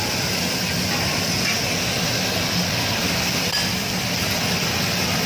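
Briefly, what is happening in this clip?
Food sizzling steadily on a hot flat steel teppanyaki griddle.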